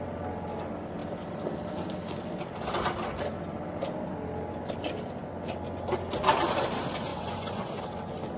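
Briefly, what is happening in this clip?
Small electric motors and plastic gearboxes of a remote-control toy excavator whirring in about six short bursts as the boom, arm and tracks move, over a steady low hum.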